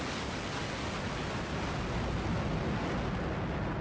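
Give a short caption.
Blue Origin New Shepard's BE-3 hydrogen-oxygen rocket engine at liftoff: a loud, steady rush of noise with a deep rumble.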